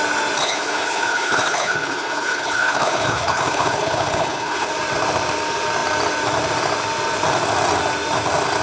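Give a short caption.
Electric hand mixer beating butter in a glass bowl.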